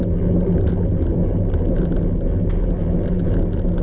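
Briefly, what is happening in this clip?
Steady rushing and rattling of a cyclocross bike ridden over rough ground, with wind on the microphone.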